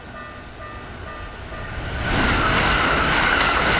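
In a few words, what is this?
train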